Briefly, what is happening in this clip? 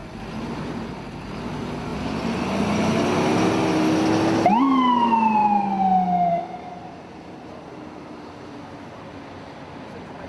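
A steady loud hum with fixed tones fills the first two thirds.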